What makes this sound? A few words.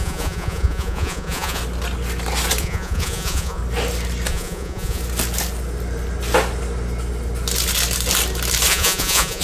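card pack wrapper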